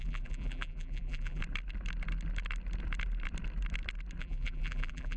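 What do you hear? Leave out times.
Mountain bike rolling over a gravel track, heard through a camera mounted on the bike: a steady low wind rumble on the microphone under constant irregular clatter and clicks from the tyres on stones and the bike rattling.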